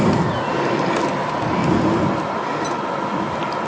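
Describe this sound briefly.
Room tone of a hall through the talk's microphone: a steady low rumble with a thin steady hum, and scattered soft laptop keyboard clicks as a command is typed.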